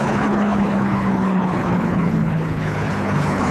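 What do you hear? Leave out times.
Road traffic: cars passing on a main road, a steady wash of tyre and engine noise with a low engine hum underneath.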